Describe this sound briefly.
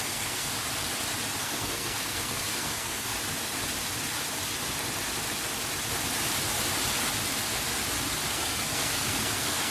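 Steady rush of flowing stream water.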